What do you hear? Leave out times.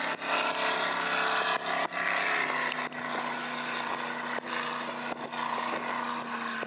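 Performance speedboat's engine running at speed as the boat passes and pulls away: a steady drone whose pitch slowly sinks, over a hiss.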